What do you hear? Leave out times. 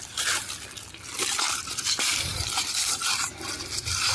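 A thin plastic bag of food crinkling and tearing as it is opened and emptied, in irregular bursts of rustling.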